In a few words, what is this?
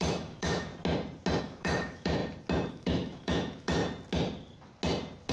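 hammer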